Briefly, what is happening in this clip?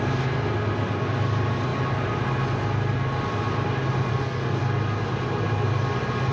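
Four BNSF diesel locomotives leading a heavy grain train down the grade, running with a steady deep drone and a few faint steady high tones over the rumble of the train.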